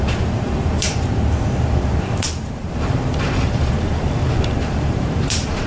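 Kitchen shears snipping through the strands of a mesh grilling rack: three sharp snips, about a second in, near halfway and near the end, with a few fainter clicks between, over a steady low hum.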